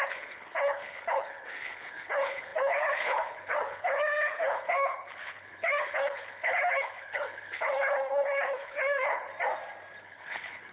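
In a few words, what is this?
dog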